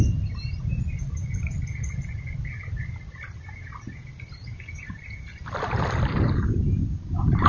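Legs wading through shallow, grassy swamp water, with two louder swishing sloshes in the last few seconds.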